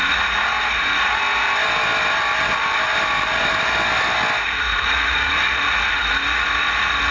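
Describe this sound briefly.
Wingless sprint car engine at racing speed, heard from the car's own onboard camera; the revs rise and fall through the turns over a heavy low rumble.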